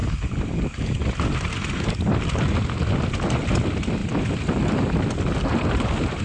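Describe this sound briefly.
Wind rushing loudly over the microphone of a mountain bike speeding down a downhill race track, with rumble and frequent short knocks and rattles from the bike over the rough ground.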